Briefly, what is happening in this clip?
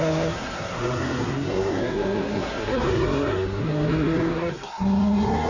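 Race car engines running at high revs, their pitch sliding slowly.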